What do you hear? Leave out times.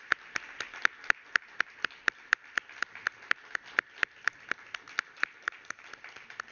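Audience applauding.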